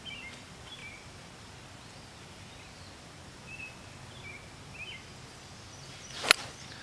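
A golf club striking the ball from a sand bunker: one sharp crack about six seconds in, the ball caught clean rather than with sand. Birds chirp on and off before it.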